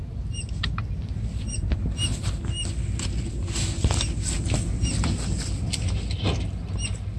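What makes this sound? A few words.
chirping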